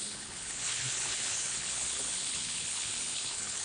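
Marinated gyros pork strips sizzling as they are laid onto a hot cast-iron pan over a gas burner. The sizzle grows louder about half a second in and again near the end as more meat goes into the pan.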